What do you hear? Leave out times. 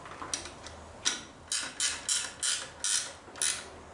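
Hand tools working on a tractor's alternator mounting: scattered clicks and knocks.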